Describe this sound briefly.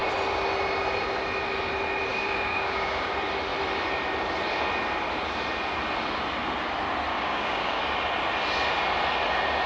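Boeing 737-800 BBJ2's CFM56-7 turbofan engines running at taxi power as the jet rolls along the taxiway and onto the runway: a steady jet whine over a low rumble.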